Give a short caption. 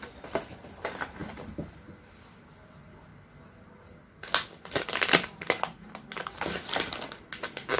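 Retail packaging being handled: cardboard charger boxes tapped and slid on a wooden table, with scattered light clicks.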